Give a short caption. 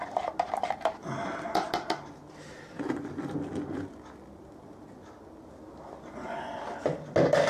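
Plastic jug and utensils clicking and knocking over a plastic fermenter bucket.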